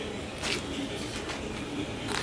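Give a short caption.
A few short knocks and clicks from handling things around the tractor engine, over a steady low rumbling background.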